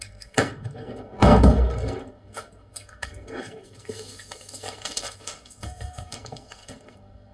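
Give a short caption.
Kitchen handling sounds at a ceramic mixing bowl: a few sharp knocks and taps.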